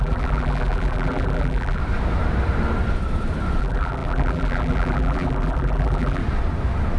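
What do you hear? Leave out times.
Volvo B8R bus driving along the highway: a loud, steady low rumble with a thin, high whine held throughout.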